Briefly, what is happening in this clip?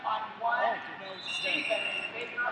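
Indistinct voices of people talking in a large hall.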